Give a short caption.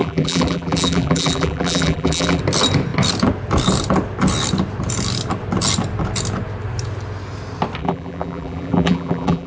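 Hand socket ratchet with a Torx T30 bit clicking in quick runs of strokes as bolts are backed out.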